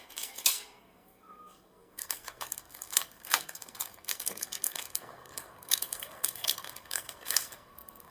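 A wet clear polythene bag crinkling and crackling in irregular bursts of small clicks as hands pull it off a helmet-mounted GoPro.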